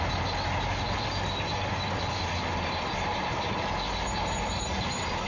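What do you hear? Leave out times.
Crawler bulldozer working, its steel tracks squealing and clanking steadily over the low rumble of the diesel engine.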